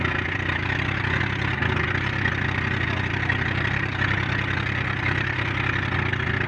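Outrigger bangka's engine running steadily as the boat travels, with wind and water rushing past over choppy sea.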